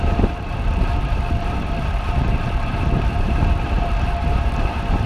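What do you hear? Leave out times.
Steady rush of wind buffeting a bicycle-mounted action camera's microphone at about 40 km/h, heavy and rumbling.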